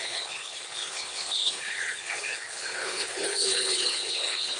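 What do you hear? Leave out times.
Electric angle grinder running against a rusty steel coil suspension spring, stripping the old paint and rust: a steady motor whine under a grinding noise that swells and fades as the disc bears on the coils.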